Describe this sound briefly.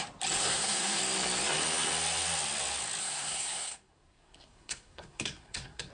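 Cordless power tool with a socket spinning out the bolts of a bracket under the scuttle tray, its motor pitch wavering.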